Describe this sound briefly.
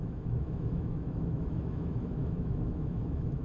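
Steady low rumble heard inside the cabin of a BMW 320i cruising at highway speed: tyre and road noise with engine hum, even throughout with no revving.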